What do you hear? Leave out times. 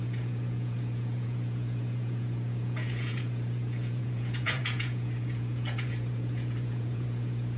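A steady low hum with several brief, faint clicks and rustles scattered through it.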